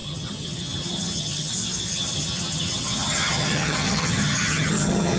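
Outdoor ambience of steady insect chirring, with a low rumble that builds toward the end.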